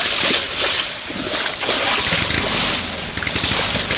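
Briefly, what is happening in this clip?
Water rushing and splashing along a moving sailboat's hull in choppy sea, with wind rumbling and crackling on the microphone.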